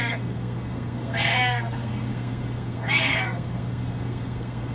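A domestic cat meowing for attention: three short meows about a second and a half apart.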